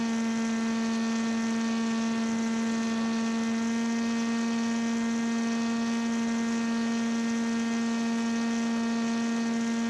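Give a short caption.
The Opale Hybrid 3.0 paramotor's motor and propeller running with a steady droning hum.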